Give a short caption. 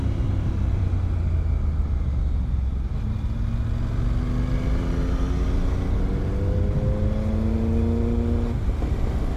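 Honda NC 750X parallel-twin engine under way, its note climbing in long sweeps and dropping back several times as the rider accelerates and changes gear, over a heavy, steady wind rumble on the microphone.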